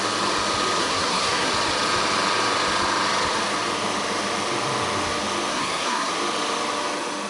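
Jet 22-44 OSC oscillating drum sander running: a steady whir with a high whine, fading out near the end.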